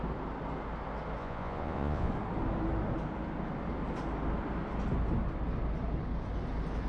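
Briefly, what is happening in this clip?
A large diesel coach's engine running at idle nearby, with road traffic passing on the street.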